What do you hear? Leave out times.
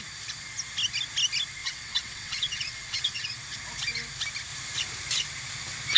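Sooty-headed bulbuls (kutilang) chirping and calling.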